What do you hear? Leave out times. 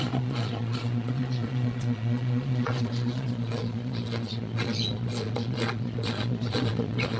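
Light bulbs being screwed into porcelain lampholders: scattered faint clicks and scrapes as the bulb bases turn in the sockets, over a steady low hum.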